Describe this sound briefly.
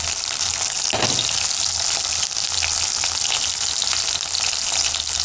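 Steady high hiss.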